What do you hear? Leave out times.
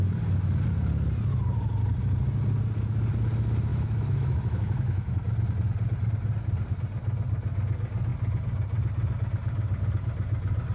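Kawasaki Vulcan 800 Classic's V-twin engine running as it is checked.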